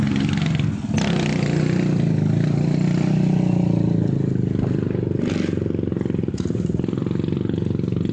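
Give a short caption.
Small off-road engines of a dirt bike and a quad running, a steady low drone with several brief louder surges of revving.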